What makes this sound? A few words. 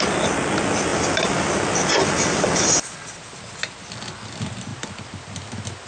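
hand tool scraping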